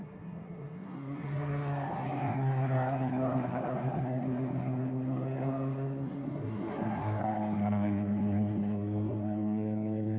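Race cars being driven on a circuit, with engine and tyre noise swelling twice, about one and a half seconds in and again about six and a half seconds in.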